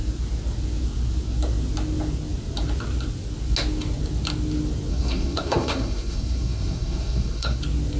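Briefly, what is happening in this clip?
Scattered small clicks and taps of hands working on a TV's ribbon-cable connectors and tools, over a steady low hum.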